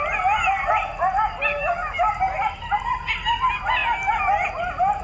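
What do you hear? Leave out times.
A pack of coyotes howling and yipping in chorus.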